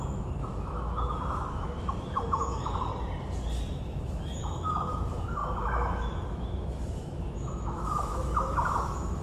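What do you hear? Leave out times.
Wild birds calling.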